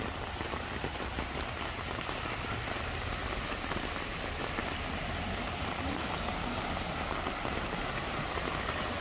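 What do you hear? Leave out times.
Heavy rain pouring onto a flooded road, a steady hiss of rain and water, with the swish of cars driving slowly through the floodwater.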